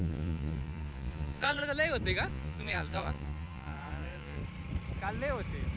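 Steady low rumble of a motor vehicle running along a rough dirt track. A voice comes over it in short bursts about one and a half, two and a half, three and a half and five seconds in.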